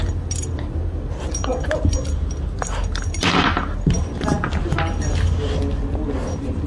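Light metallic clinking and jingling of a puppy's collar ring and leash clip as it moves about, in short scattered clicks, with one sharp, loud knock about three seconds in.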